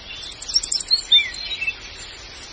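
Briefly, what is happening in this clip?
Small birds chirping, with short calls scattered throughout, several falling in pitch, over a low steady rumble.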